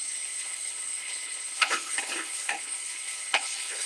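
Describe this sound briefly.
Chopped onion frying in hot coconut oil in a black clay pot, with a steady sizzle.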